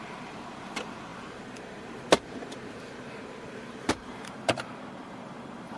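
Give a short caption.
Sharp plastic clicks and knocks, about six of them, from a car's glove box and centre console lid being shut and opened.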